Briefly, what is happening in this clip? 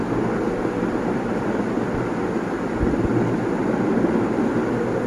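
Steady background room noise, an even rushing hum with no voices, broken by a couple of faint low thumps.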